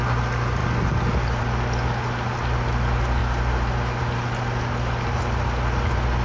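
Steady low hum under a faint, even watery hiss, with a couple of light knocks just over half a second in.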